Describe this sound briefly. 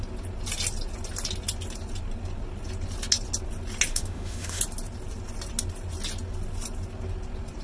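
Wet, water-soaked soap being squeezed and crumbled by hands, giving many short, irregular crackling squishes. A steady low hum runs underneath.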